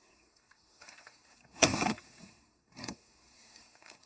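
A caravan toilet's plastic waste cassette being pushed back into its hatch: a loud scraping slide of about half a second near the middle, then a shorter knock about a second later.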